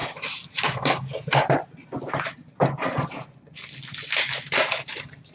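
Hockey card packs being handled at a counter: packs pulled from a cardboard box and a pack wrapper torn open, with irregular crinkling, rustling and tearing in short bursts.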